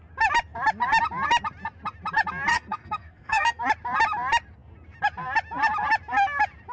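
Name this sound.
geese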